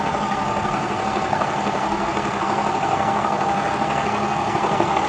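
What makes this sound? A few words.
serger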